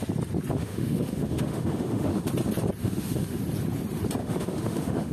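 Wind buffeting the microphone on a small fishing boat in a rough, rolling sea, a dense low rumble with a few short knocks against it.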